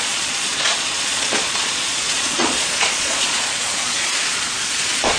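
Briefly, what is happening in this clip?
Chicken pieces frying in curry paste in a wok: a steady sizzle as it is stirred with a spatula, with a few sharp knocks now and then.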